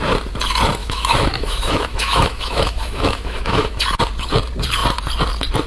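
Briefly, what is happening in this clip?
A person biting and chewing shaved ice and frozen ice chunks close to the microphone: a dense, rapid run of crisp crunches with no pause.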